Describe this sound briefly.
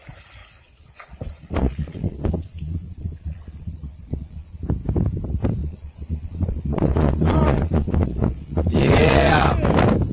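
Wind buffeting the microphone in uneven gusts, with water splashing as a person wades and swims across a shallow bayou.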